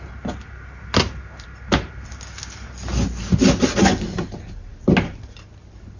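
Large hand-forged kitchen knife slicing raw chicken thighs, with a handful of irregular knocks as the blade meets the plastic cutting board and soft scraping between them.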